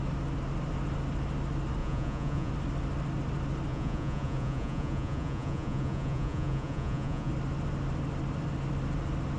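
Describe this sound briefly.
Helicopter in flight: a loud, steady drone of engine and rotors with a strong low hum, unchanging throughout.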